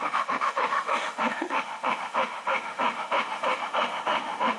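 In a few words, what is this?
dog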